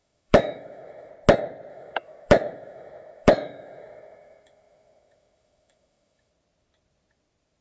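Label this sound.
gunshot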